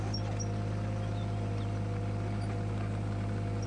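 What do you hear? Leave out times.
Takeuchi TB016 mini excavator's diesel engine running steadily, heard from the operator's seat.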